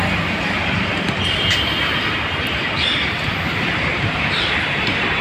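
Steady outdoor background noise: an even low rumble of the kind that distant city traffic makes, with a couple of faint high chirps about three and four and a half seconds in.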